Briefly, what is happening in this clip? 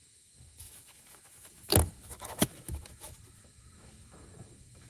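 Scattered clicks, taps and small rattles of hands working plastic electrical connectors and wiring in an engine bay, unplugging the manifold pressure sensor's connector.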